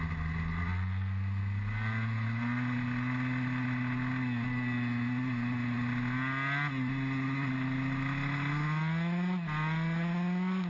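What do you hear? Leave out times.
KTM 144 SX two-stroke single-cylinder supermoto engine heard from on board, revving hard up and down through the gears.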